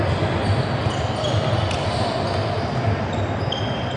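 A basketball game on a hardwood gym court: a ball bouncing as it is dribbled, short sneaker squeaks, and indistinct voices, all echoing in the large hall.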